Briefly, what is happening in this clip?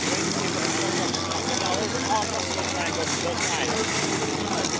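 Lifted mud-bog truck engines running and revving as the trucks plough through a deep mud pit.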